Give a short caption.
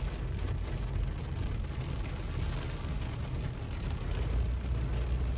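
Heavy rain falling on a car's windscreen and roof, heard from inside the moving car, over the steady low rumble of the car driving on a wet road.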